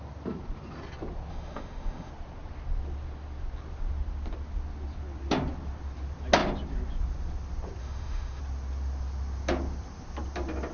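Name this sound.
gazebo frame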